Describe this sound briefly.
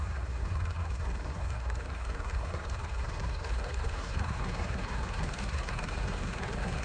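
Street traffic dominated by the steady low rumble of a truck engine.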